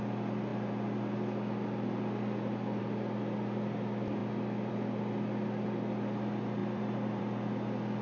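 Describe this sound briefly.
LG microwave oven running, a steady low hum from its transformer and fan as it heats a bag of popcorn. No kernels are popping yet.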